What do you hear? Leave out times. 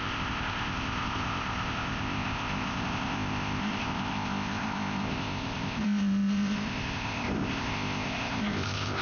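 1998 Case 580L backhoe's Case 4390 four-cylinder diesel engine running steadily as the machine drives.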